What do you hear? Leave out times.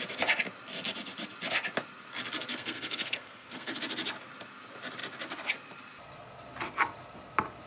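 Thick chilli sambal sizzling steadily in a stainless steel saucepan.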